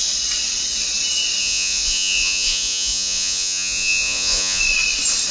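Outdoor ambience: a steady high-pitched chirring of insects, with a few faint short chirps scattered through it.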